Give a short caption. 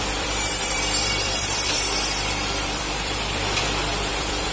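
Coffee capsule filling machine running with its bowl feeder sending empty plastic capsules along the track: a steady mechanical hiss and hum with a few light clicks.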